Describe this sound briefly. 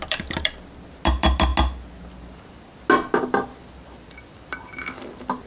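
A measuring spoon clinks and taps against the side of a glass measuring jug as yeast is stirred into milk. The taps come in four short runs of quick strikes, the last one fainter.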